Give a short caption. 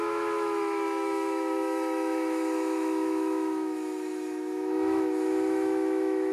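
Steam whistle of Tweetsie Railroad locomotive No. 190 blowing one long held blast over a hiss of steam.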